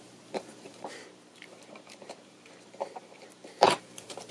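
Scattered small clicks and scratches of stiff stranded copper wire and a plastic 240-volt plug being handled as the wires are worked into the terminals, with a screwdriver brought to a terminal screw; the sharpest click comes near the end.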